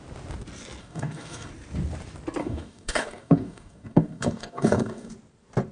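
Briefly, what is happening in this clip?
Scattered knocks, thumps and rustles at an irregular pace.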